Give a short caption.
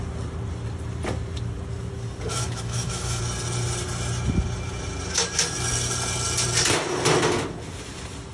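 Chile roaster's rotating mesh drum running with a steady low hum.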